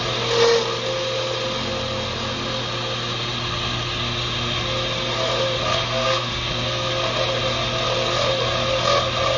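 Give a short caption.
Small pen lathe running steadily while a deer antler blank is turned.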